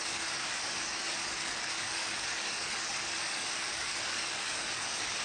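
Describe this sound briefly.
Foam-jet fountains running: a steady hiss and splash of water columns falling into the pool, with a faint steady hum underneath.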